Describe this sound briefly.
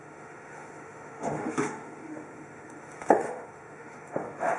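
A chef's knife cutting through a sandwich and knocking down onto a plastic cutting board.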